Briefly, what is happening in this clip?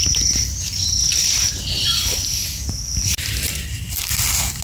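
Hands and a small knife working in dry leaf litter: rustling, crackling and scraping as mushrooms are dug and cut from the soil.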